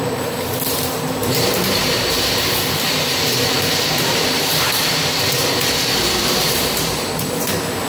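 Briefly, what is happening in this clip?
Automatic bottling line running: conveyors and a labelling machine whirring, with bottles clicking and knocking against each other and the guide rails.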